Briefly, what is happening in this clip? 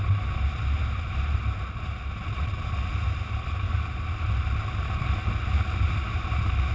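Motorcycle at highway speed: steady wind rush buffeting the microphone, with engine and road noise underneath.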